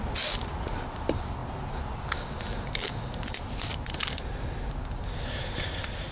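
A short hiss of hairspray sprayed from an aerosol can into a mini potato gun's chamber, then a run of sharp clicks and taps as the gun's cap and parts are handled, the loudest two clicks about three and a half seconds in.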